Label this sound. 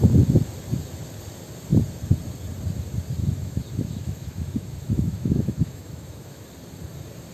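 microphone noise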